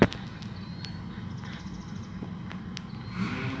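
A low steady background hum, broken by one sharp click about a quarter second in and a few fainter ticks later.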